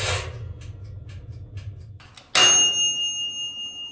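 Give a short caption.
A single bright ding, like a small bell or timer chime.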